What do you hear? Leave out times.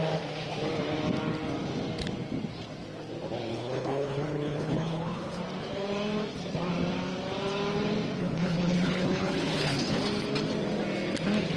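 Audi Sport Quattro S1 rally car's turbocharged five-cylinder engine revving hard and shifting up again and again, the pitch climbing and dropping with each gear change.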